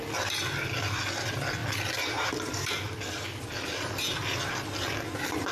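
A steel ladle stirring and scraping a thick masala paste as it fries in oil in a steel pot, with several short scrapes against the pot, the strongest about one and a half and two and a half seconds in, over a steady low hum.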